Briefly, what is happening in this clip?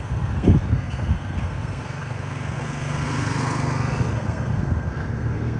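Road traffic.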